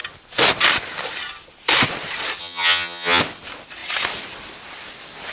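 Snow shovels cutting into and scraping through deep snow: about half a dozen irregular crunching scrapes as two people dig.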